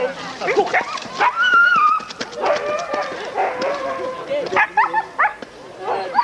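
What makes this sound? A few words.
dog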